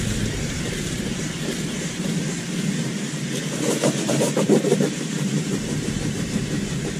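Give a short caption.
Garden hose spray nozzle rinsing foamed coil cleaner out of an air conditioner's condenser coil: a steady hiss of water spraying through the fins.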